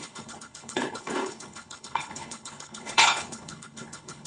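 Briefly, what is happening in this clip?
An egg omelette frying in oil in a non-stick pan on a gas hob, with eggs boiling in a saucepan beside it, giving a steady fast crackle. A few sharp knocks and clatters break in now and then, the loudest late on.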